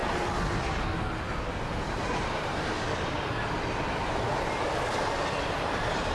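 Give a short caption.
Double-stack intermodal freight train passing close by: the steady, loud rumble and clatter of its container-laden well cars rolling on the rails.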